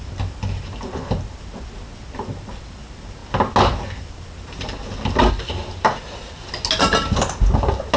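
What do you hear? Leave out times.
Hand tools knocking and clicking on the fuel pump assembly atop a dropped fuel tank. A few single sharp clicks come first.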